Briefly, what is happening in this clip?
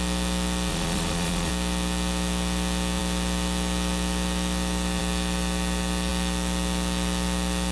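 Steady electrical hum and buzz.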